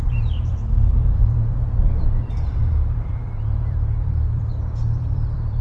all the mornings of the ... - apr 28 2013 sun